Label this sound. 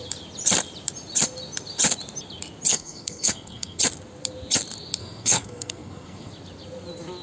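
taps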